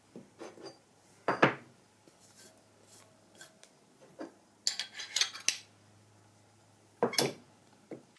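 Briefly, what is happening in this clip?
Scattered sharp clicks and knocks of small metal parts being handled: the drill guide of a JessEm dowelling jig being unscrewed with an Allen key and swapped, with its screws and guide blocks set down on the bench.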